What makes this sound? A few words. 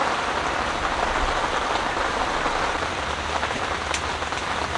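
rain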